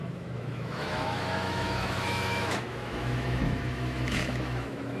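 Juki industrial flatbed sewing machine stitching a size label onto a garment. A steady motor hum runs throughout, and about a second in the machine whines at speed for about two seconds, with a few short clicks.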